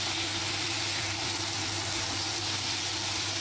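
Boiled potato pieces being stirred into hot, sizzling masala in a nonstick kadai with a silicone spatula, a steady hiss over a constant low hum.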